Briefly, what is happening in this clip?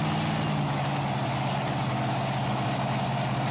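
Top Methanol dragster's freshly rebuilt methanol-burning V8 running.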